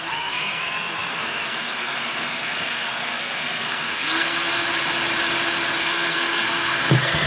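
Cordless drill turning a 3/8-inch bit through the black plastic wall of a container. The motor winds up with a rising whine, runs steadily, then speeds up to a higher, louder pitch about halfway through, with a brief knock near the end.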